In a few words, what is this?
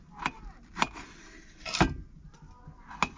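knocks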